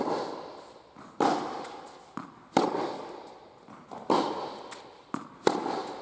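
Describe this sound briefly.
Tennis rally.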